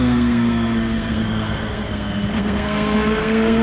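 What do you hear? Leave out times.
Radical race car's engine at high revs on the track, heard from onboard. The note climbs and drops sharply at each quick upshift several times.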